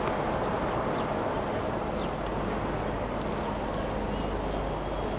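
Diesel locomotive running steadily as it moves slowly through a rail yard, a low engine hum under a wider noise, with a few faint clicks.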